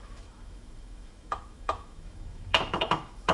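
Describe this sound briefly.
Ground coffee being scooped into a stainless-steel portafilter basket: several short clusters of quick clicks and taps as the scoop meets the basket.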